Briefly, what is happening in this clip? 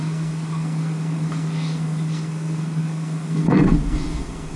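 Kitchen clatter: a series of knocks and thumps of cookware and the oven door being shut.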